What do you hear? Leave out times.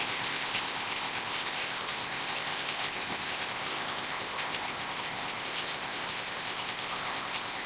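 Heavy rain falling steadily: a dense, even hiss of downpour with no let-up.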